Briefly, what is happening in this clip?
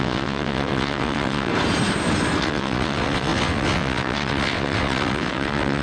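Freight train of covered hopper wagons rolling past: a steady rumble and clatter of wheels over the rails.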